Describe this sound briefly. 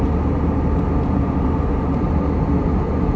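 Steady engine and airflow drone heard inside a passenger airliner's cabin in flight, with a constant low hum underneath.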